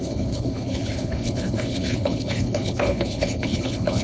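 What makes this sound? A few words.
hands shaping food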